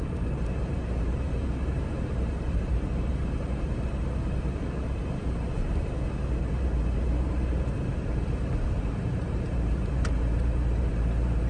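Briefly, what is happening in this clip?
Steady road and engine rumble of a car cruising at expressway speed, heard from inside the cabin.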